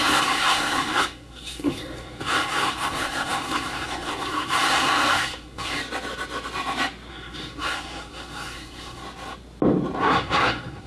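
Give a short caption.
Stanley Bailey No. 4 hand plane cutting across a white oak tabletop, shaving down the ridges where cupped boards were re-glued. A run of planing strokes of uneven length, a few long and loud, others quieter.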